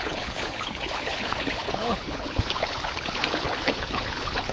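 A crowd of feeding fish splashing at the water surface as they snatch food thrown to them: a steady wash of water broken by many small, quick splashes.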